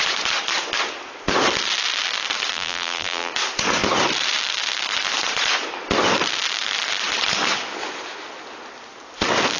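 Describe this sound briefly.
Oriental Fireworks 'Dark Thunder' 16-shot barrage cake firing.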